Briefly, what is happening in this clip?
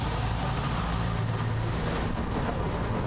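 Heavy lorry passing very close on a narrow street, its diesel engine a loud, steady low drone over traffic noise.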